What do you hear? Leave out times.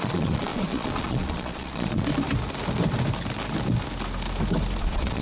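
Heavy rain beating on a car's windshield and body during a thunderstorm, heard from inside the car.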